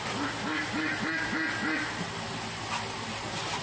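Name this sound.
duck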